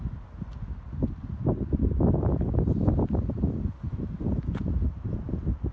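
Wind buffeting the phone's microphone: an uneven low rumble that swells in gusts, loudest in the middle.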